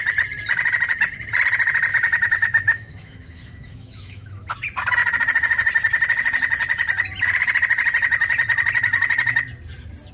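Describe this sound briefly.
White-crested laughingthrush calling in loud bursts of rapid chattering.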